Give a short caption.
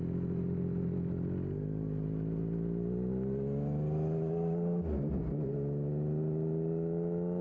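Yamaha MT-09's inline three-cylinder engine through a Yoshimura R55 slip-on exhaust, ridden on the road. It holds a steady cruise.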